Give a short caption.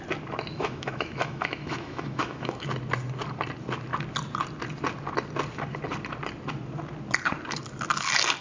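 Close-miked eating: crunchy bites into crispy fried food and steady wet chewing.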